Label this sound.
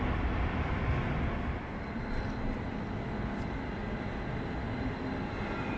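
train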